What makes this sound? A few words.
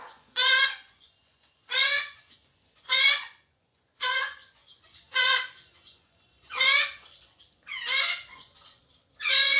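parrot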